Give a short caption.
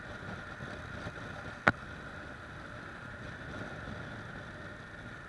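Kawasaki ER-6f motorcycle being ridden.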